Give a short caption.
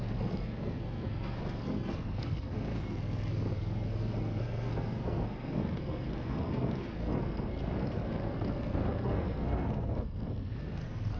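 Off-road motorcycle engine running steadily at trail speed, with wind buffeting the microphone and irregular clatter from the bike over the rough dirt trail.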